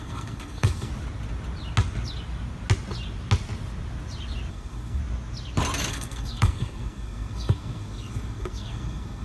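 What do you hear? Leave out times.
A basketball dribbled on an asphalt driveway.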